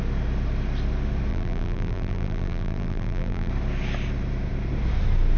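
Heuliez Access'Bus GX 127 city bus's diesel engine idling steadily at a stop, with a short hiss about four seconds in. The engine gets louder near the end, as the bus is about to pull away.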